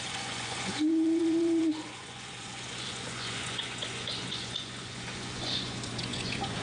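Hot red wine reduction sauce sizzling as it is poured from the frying pan through a metal mesh strainer into a bowl, with a few light clicks around the middle. A loud, steady tone lasting about a second begins about a second in.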